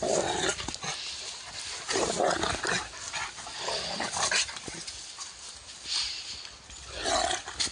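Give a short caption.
A Caucasian shepherd and a komondor playing together.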